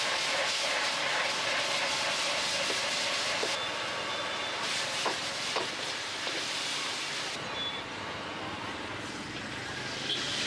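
Food sizzling in a hot wok over a high gas flame: a loud, steady hiss with scattered light clicks. The hiss eases about two-thirds through and picks up again near the end.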